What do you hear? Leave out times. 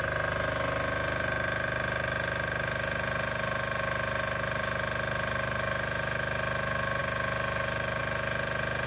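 Small portable engine generator on a mobile asphalt recycling machine running steadily, an even engine hum with a high steady tone over it.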